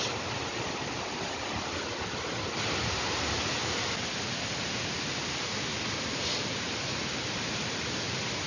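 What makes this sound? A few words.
waterfall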